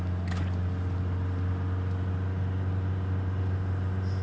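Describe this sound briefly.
A car heard from inside the cabin while driving on a snow-covered road: engine and tyres make a steady low drone, with a few faint clicks.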